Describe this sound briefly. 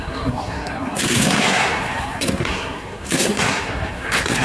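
Small-arms fire in bursts of automatic fire and single shots.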